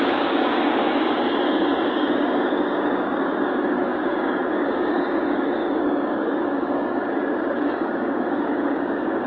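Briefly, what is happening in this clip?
Steady road noise of a moving vehicle: an even rushing hum that holds without change.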